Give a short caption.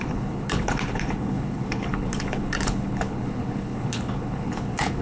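Typing on a computer keyboard.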